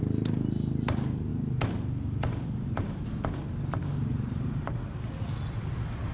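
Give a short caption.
Meat cleaver chopping roast pork on a thick wooden chopping block.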